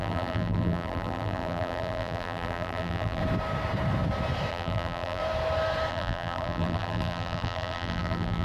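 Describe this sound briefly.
Airbus A319 jet engines at taxi power: a steady whine over a deep rumble as the airliner turns to line up on the runway.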